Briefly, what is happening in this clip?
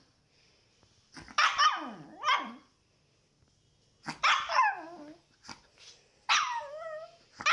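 Chihuahua barking.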